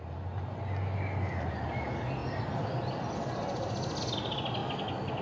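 Outdoor park ambience fading in: birds singing, with one fast trill falling in pitch about four seconds in, over a steady low rumble.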